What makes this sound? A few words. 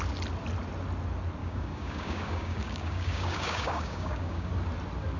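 waves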